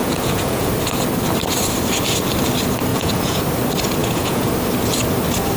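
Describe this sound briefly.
A sheet of printer paper being squash-folded and creased by hand: irregular rustles, crinkles and small sharp clicks of the paper and fingers, coming in short clusters.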